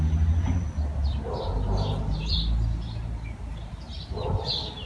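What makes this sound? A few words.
bird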